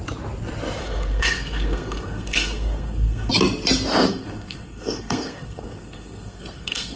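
Metal spoon clinking and scraping against a plate while scooping potato filling for panipuri: about half a dozen sharp, separate clicks spread over several seconds.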